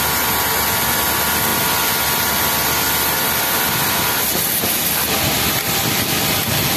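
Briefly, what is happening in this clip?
Yamato flatlock industrial sewing machine running while hemming a T-shirt.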